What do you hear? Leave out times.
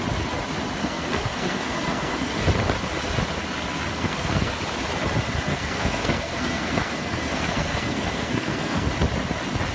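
Navy MH-60S Seahawk helicopter hovering, heard from aboard: loud, steady rotor and twin turboshaft engine noise with a constant high whine running through it.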